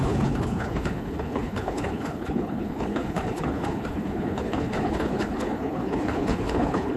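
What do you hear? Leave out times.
Diesel locomotive approaching.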